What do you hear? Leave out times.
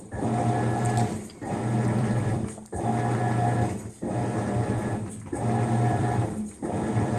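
Maytag MVWX655DW1 top-load washer agitating a load in its deep water wash.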